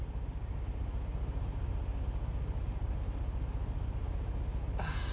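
An engine running steadily at idle, a low even rumble heard from inside a truck cab.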